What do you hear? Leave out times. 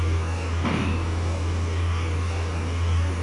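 Heavy diesel engine idling steadily with a deep, even hum.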